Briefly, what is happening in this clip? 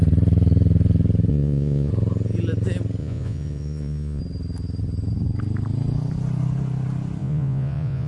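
Kawasaki ER6 650cc parallel-twin engine swapped into a Lucky Star quad.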